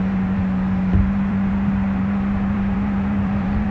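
A steady low electrical hum with an even hiss behind it: the recording's background noise, heard plainly with no speech over it. There is a faint low knock about a second in.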